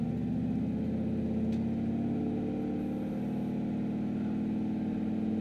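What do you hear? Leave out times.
Turbocharged Chevrolet Silverado's engine and dual-exit exhaust heard from inside the cab.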